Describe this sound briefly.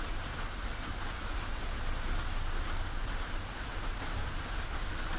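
Steady rain falling on a tin roof: a dense patter with many sharp individual drop hits.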